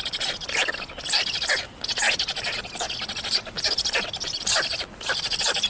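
Black stork chicks making rasping, scratchy begging calls, with many quick falling sweeps a few times a second.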